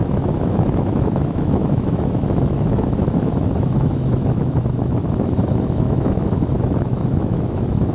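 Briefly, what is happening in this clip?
Wind rushing over an action camera's microphone on a BMW K1300S motorcycle at road speed, with the bike's inline-four engine running steadily underneath.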